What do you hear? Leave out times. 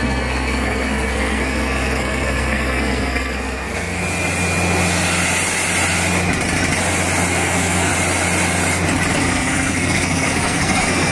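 Heavy diesel engine of a borewell air-compressor truck running.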